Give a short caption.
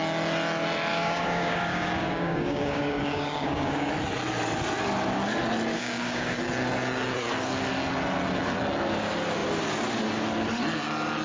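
Engines of several Super 1600-class off-road race buggies running hard as they race past, several engine notes overlapping. Their pitch rises and falls with the throttle.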